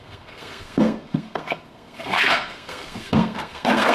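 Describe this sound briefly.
Trowel scooping thin-set mortar from a bucket and scraping it across a wooden OSB subfloor: a series of short, irregular scrapes.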